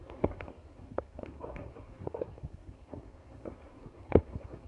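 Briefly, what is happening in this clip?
Footsteps crunching irregularly through dry leaves, twigs and mud.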